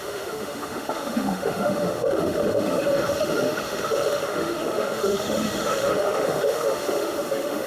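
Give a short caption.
Scuba diver breathing through a regulator underwater: hissing and bubbling throughout.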